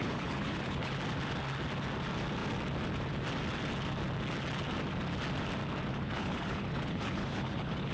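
Ford Mondeo engine running steadily with a misfire, heard loud from over the open engine bay.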